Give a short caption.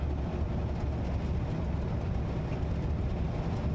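Semi truck's diesel engine running steadily at highway cruising speed, heard inside the cab with road and tyre noise as a steady low rumble.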